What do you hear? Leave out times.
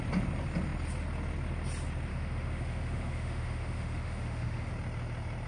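Box delivery truck's engine running steadily as the truck turns and pulls away.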